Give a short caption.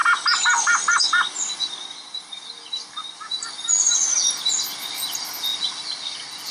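Outdoor bird chirps and calls over a steady high insect drone, with two spells of rapid trilling.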